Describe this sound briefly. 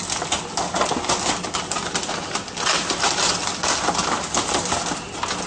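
Heavy-duty aluminium foil crinkling and rustling in irregular crackles as it is peeled back and unwrapped from a foil tray.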